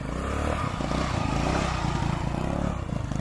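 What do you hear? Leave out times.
Small single-cylinder engine of a gearless automatic scooter running under throttle while held in a wheelie, its note wavering and rising and falling with the throttle.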